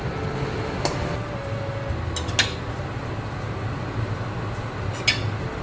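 Metal spatula stirring tomato and scrambled egg in a stainless steel frying pan, with a few sharp metal-on-pan clinks over a steady low rumble.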